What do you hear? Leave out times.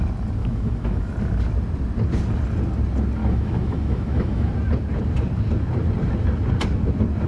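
Metre-gauge electric train in motion.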